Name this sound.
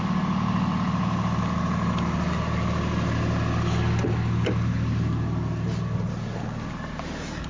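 car engine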